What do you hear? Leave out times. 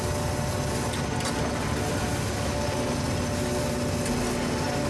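John Deere 5830 self-propelled forage harvester running steadily while chopping corn, heard from inside its cab: an even mechanical drone with a constant hum.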